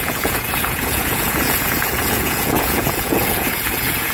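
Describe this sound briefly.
Bike ridden over a rough trail: steady rushing wind and tyre noise with frequent knocks and rattles from the bumps.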